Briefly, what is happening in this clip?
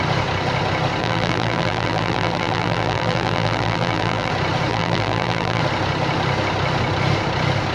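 Ford 8730 tractor's diesel engine.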